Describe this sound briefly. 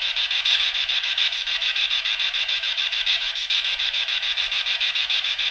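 A steady, high-pitched chirring of night insects, pulsing fast and evenly without a break.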